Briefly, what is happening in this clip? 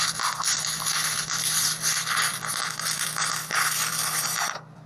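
Electric arc welding a steel leg onto a steel tank.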